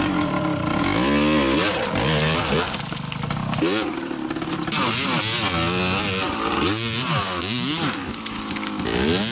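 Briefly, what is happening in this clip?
KTM enduro dirt bike engine revving up and down over and over in short bursts of throttle as the bike is ridden up a rocky, log-strewn gully.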